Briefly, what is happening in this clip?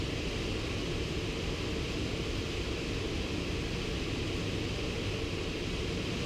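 Turbine Thrush crop-spraying plane's turboprop engine and propeller running at steady power, heard from inside the cockpit as a loud, unchanging drone.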